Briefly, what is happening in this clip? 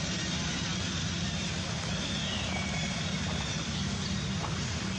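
Steady outdoor background noise with a constant low hum.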